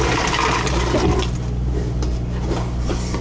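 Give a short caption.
Cardboard shipping box and packing being handled.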